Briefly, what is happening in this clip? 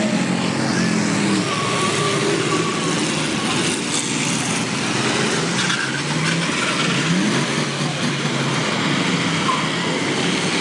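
Several race car engines running and revving as a pack of cars laps a short oval track, their pitch rising and falling as they accelerate and lift off.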